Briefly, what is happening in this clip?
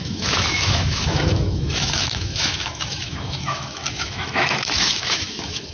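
Hand pruning shears snipping through grapevine shoots, a few sharp snips, with leaves rustling as the shoots are handled.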